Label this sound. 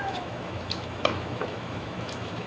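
rooster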